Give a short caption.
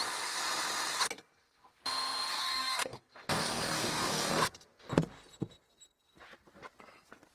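Cordless drill running in short bursts as it drills holes through a plastic canopy panel, with pauses between runs.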